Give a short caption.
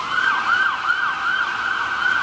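Emergency vehicle siren: a long wail that slides down in pitch.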